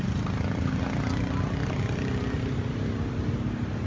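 A motor engine running steadily, a low drone with a faint hum over it, amid outdoor street noise.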